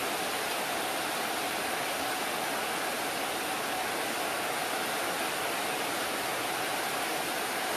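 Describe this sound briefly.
Heavy rain pouring steadily onto corrugated metal and clay-tile roofs, a dense, even hiss.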